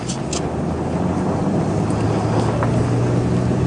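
Pickup truck's engine and road noise heard from inside the cab while driving, a steady low drone that grows gradually louder. Two short high ticks about half a second in.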